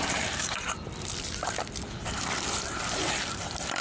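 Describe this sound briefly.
Hands squeezing and kneading a wet, grainy mash in a steel bowl: soft wet squelching, with a few sharp ticks scattered through.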